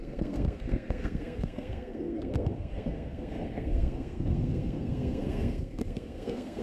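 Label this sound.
wind noise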